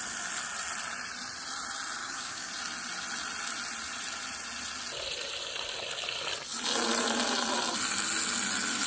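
Garden hose spray nozzle jetting water into plastic buckets, a steady hiss. The sound shifts and gets louder about six and a half seconds in, as the stream lands in a bucket filling with water.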